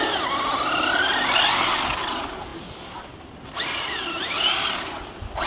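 Traxxas Slash 4x4 RC truck's electric motor and drivetrain whining, its pitch rising and falling as the throttle is worked, in two bursts with a short pause between, while the wheels spin on ice.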